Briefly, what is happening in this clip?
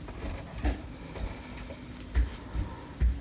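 Black felt-tip marker scribbling on paper, with rapid back-and-forth strokes filling in a solid black area.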